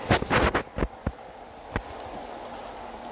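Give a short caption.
Lionel O gauge Fairbanks Morse Trainmaster diesel, a no-frills two-motor engine, running steadily on tubular three-rail track with its cars, its wheels clicking over the track joints.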